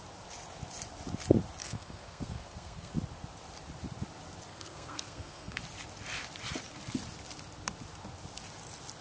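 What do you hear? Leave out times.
Knife cutting and scraping along a lamb's shoulder blade to bone it out on a plastic cutting board.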